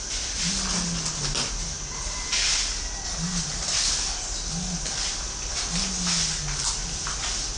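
Spotted dove cooing: low coos, some short and two of them longer drawn-out phrases that dip in pitch. A sharp click about one and a half seconds in.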